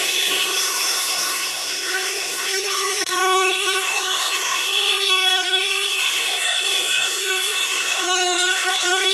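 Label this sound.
power tool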